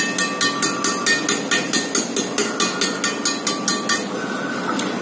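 Badminton racquet string bed tapped repeatedly against the base of the palm: a quick run of sharp pings, about five a second, each with a short ring, stopping a little over four seconds in. The taps work up the string bed from the stem to find the sweet spot by its sound.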